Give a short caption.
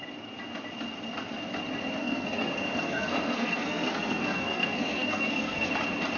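English Electric Class 40 diesel locomotive passing with its train.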